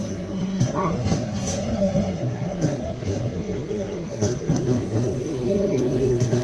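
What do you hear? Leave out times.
Mainline electric multiple unit (MEMU) train running as it pulls out, heard from its open doorway: a steady electric drive hum with several held tones over continuous wheel-on-rail rumble, and scattered sharp clicks and knocks as the wheels cross rail joints and points from the loop to the main line.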